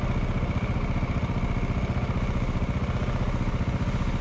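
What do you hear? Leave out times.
Honda Clubman motorcycle's single-cylinder engine running at a steady speed.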